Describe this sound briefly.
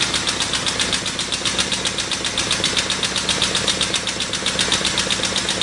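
Air-over-hydraulic pump running with a steady rapid pulsing as it drives a hydraulic ram that pushes a broach through a steel hub to cut an internal keyway.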